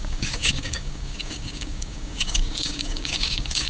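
Light scraping and clicking of a small 3D-printed plastic case being handled and squeezed together by hand, with one sharper click about three seconds in.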